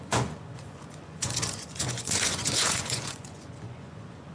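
Foil trading-card pack being torn open and crinkled by hand, in several short crackly bursts, the longest cluster around the middle.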